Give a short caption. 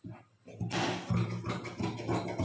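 Large steel tailor's scissors cutting through cloth laid on the floor: a few short snips and rustles of handled fabric.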